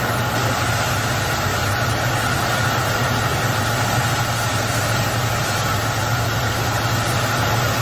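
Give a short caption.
Coast guard patrol boat's engines running with a steady low drone while its water cannon sprays, under an even hiss.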